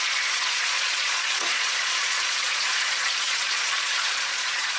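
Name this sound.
frying food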